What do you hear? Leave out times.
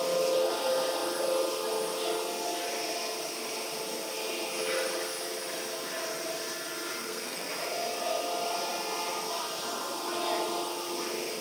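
D53K-3000 ring rolling machine running as it rolls a red-hot ring.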